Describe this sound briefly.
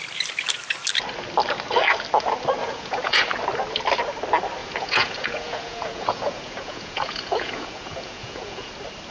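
A man eating snake curry by hand: close wet chewing, lip-smacking and sucking on pieces of snake, heard as many short wet clicks and smacks.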